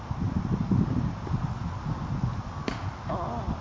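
Wind rumbling on the microphone, with a single sharp crack about three seconds in: a cricket bat striking the ball, after which the batsmen set off for a run.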